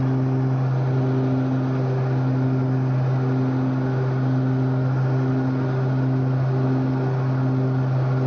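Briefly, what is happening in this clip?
Turboprop airliner heard from inside the cabin on landing.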